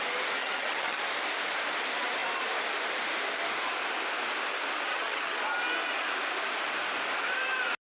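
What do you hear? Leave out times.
Torrential rain pouring down and floodwater rushing through the street: a loud, steady rush of water.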